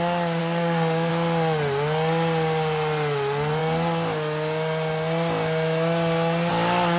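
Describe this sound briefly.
Two-stroke chainsaw revving to full throttle.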